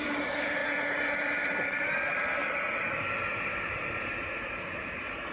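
Electric ducted fan of a fast RC boat running at full power: a steady high whine over hissing spray, growing a little fainter as the boat races away across the water.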